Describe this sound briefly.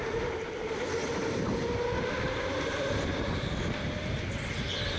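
Electric go-kart motor whining from on board the kart.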